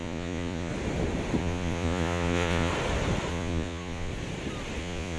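Small sea waves breaking and washing up a sandy beach, the foam hissing over the sand, loudest as a wave breaks about two and a half seconds in. Wind buffets the microphone.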